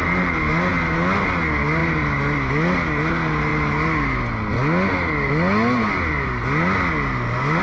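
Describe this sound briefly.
Ski-Doo 850 two-stroke snowmobile engine revving.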